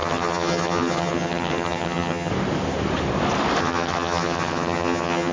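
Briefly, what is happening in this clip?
Small waves surging and washing over a rocky shore.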